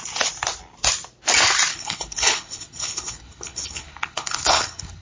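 A cardboard toy box being handled and opened: rustling and crinkling with several sharp clicks and knocks, the loudest about one and a half seconds in and again near the end.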